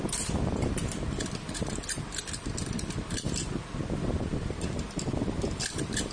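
Light metallic clicks and clinks of small parts and a socket wrench being handled inside an opened rotary diesel injection pump, in scattered clusters, over a steady low background rumble.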